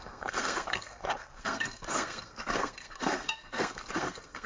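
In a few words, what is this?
slurping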